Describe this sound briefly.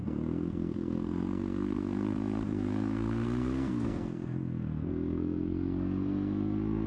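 Motorcycle with a loud exhaust under way, its engine note rising and falling with the throttle.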